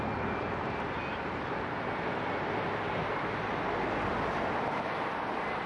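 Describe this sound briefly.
Steady outdoor rumble and hiss.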